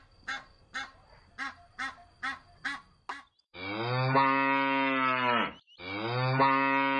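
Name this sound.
geese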